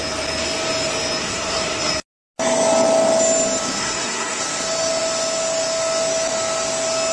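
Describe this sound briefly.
Corn grits flour grinding machine with its cyclone and dust collector blower running: a steady mechanical whine with a high hum.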